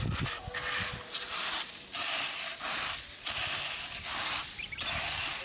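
Loose dried maize kernels hissing and rustling as a wooden grain rake is pushed and pulled through a layer of them spread out to dry, in repeated strokes about one a second.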